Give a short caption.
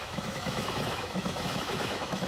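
Container freight train hauled by a JR Freight EF210 electric locomotive passing close at speed.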